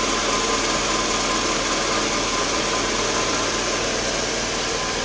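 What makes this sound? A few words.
car engine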